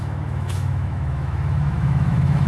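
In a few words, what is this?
shotgun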